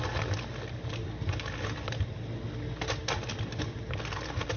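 Candy wrappers and a plastic bag crinkling and crackling in irregular sharp clicks as hands dig through a bag of Halloween candy.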